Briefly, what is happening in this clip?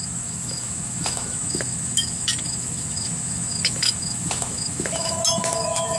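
Kitchen clatter from pots, lids and jars being handled at a gas stove.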